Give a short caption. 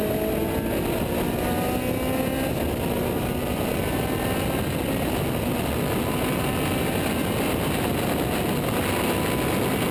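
Onboard sound of a Juno SSE's Honda Type R four-cylinder engine racing at full throttle, its pitch climbing through the revs and dropping at each gear change, under a loud steady rush of wind and road noise in the open cockpit.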